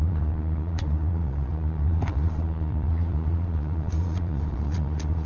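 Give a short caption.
Steady low road rumble of a car driving at speed, heard from inside the cabin, with a few faint clicks.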